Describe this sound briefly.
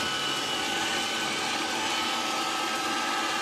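Xiaomi Robot Vacuum S10 running steadily on a hardwood parquet floor: an even whir from its suction fan and spinning brushes with a steady whine over it, and a few faint clicks now and then.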